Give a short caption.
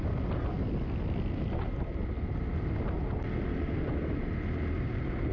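Motorcycle engine running while riding a dirt track.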